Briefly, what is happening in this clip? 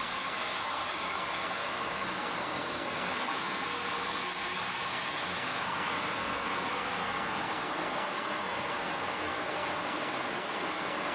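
Steady, loud hissing noise of running machinery, unchanging throughout.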